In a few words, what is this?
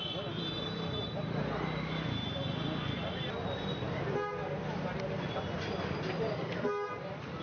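traffic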